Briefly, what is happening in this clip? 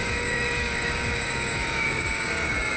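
Depron foam RC plane's electric motor and propeller whining steadily, picked up by a camera on board, with wind rushing over the microphone. The pitch falls slowly over the whole stretch.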